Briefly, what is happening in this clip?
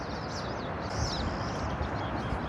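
Steady rush of a large waterfall, Helmcken Falls, with small birds giving repeated short high chirps over it.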